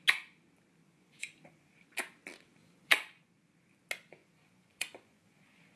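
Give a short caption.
A baby making kiss sounds.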